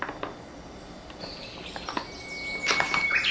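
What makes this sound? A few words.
paper towel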